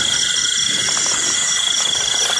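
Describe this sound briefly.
Crickets calling at night.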